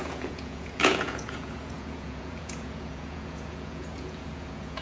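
A single knock about a second in, as the monkey climbs up to its seat at the wooden table, then a low steady hum with a few faint ticks.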